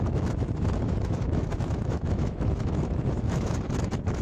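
Wind buffeting the camcorder's microphone in a continuous loud rumble, from riding in the open bed of a moving pickup truck.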